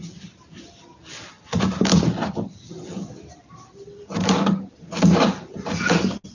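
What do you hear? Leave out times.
Kitchen knife cutting cucumber on a cutting board: a string of light taps of the blade.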